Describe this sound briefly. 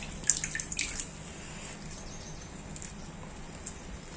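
Wet, freshly washed spinach leaves being squeezed and lifted by hand in a steel bowl.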